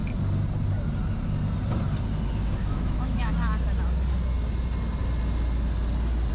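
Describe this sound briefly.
Open-sided zoo shuttle cart on the move: a steady low rumble from the ride, with indistinct voices over it.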